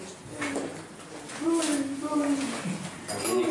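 Voices talking in a room, with a few short sharp clinks of dishes and cutlery.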